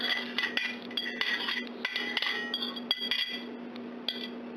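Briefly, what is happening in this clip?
A utensil scraping and knocking against a ceramic plate as mashed banana is scraped off into a stainless steel mixing bowl: a run of quick, irregular clinks and scrapes, some with a brief ring.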